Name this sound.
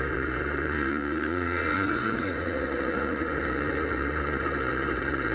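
ATV engine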